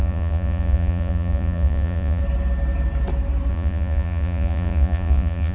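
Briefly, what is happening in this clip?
1977 Ford Bronco driving, heard from inside the cab.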